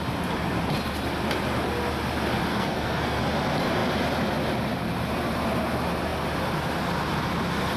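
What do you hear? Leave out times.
Passenger train coaches rolling past at close range: a steady rumble of steel wheels on the rails, with a low hum underneath.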